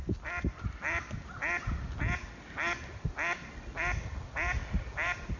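A duck quacking in a steady series, about two short quacks a second.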